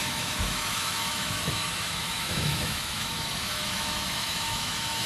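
Handheld leaf blower running steadily: a constant airy rush with a faint steady whine.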